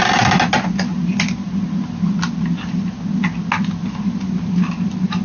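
Plastic toy-brick locomotive parts being handled and fitted together: a brief rattle at the start, then scattered light plastic clicks.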